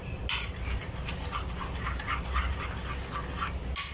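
Egg and flour batter beaten by hand in a ceramic bowl: a utensil scraping through the batter in a quick, even rhythm, with two sharper clinks against the bowl, one about half a second in and one near the end.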